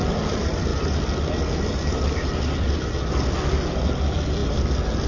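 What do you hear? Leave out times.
Steady background noise of a large airport hall: a low rumble with a hiss over it and no distinct events.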